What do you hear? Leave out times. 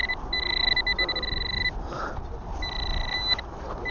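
Metal-detecting pinpointer giving a steady high alert tone in four stretches, stopping and starting as it is moved on and off a buried metal target.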